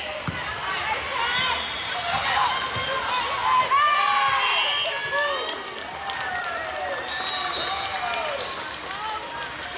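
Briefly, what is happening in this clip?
Indoor volleyball rally: volleyball hits on the hardwood court mixed with overlapping voices of players and spectators calling out.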